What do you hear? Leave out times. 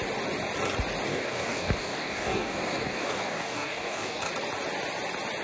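Fast mountain stream rushing steadily over rocks.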